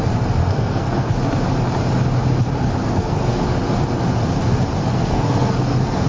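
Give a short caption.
Car driving at speed, heard from inside the cabin: steady road and engine noise with a constant low hum.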